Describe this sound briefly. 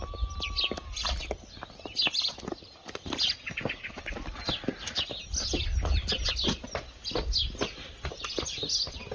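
Chickens calling, hens clucking and a rooster crowing, over short bird chirps and a low wind rumble on the microphone.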